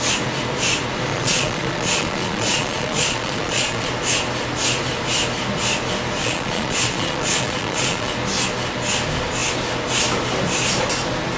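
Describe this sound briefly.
Small hand-held air pump worked in quick strokes, pushing air through a hose into an exercise ball.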